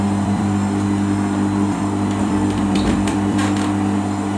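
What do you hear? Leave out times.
Arçelik 5083 front-loading washing machine turning its drum in the wash phase, tumbling wet laundry.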